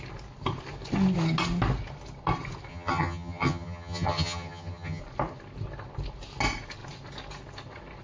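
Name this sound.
spoon and pot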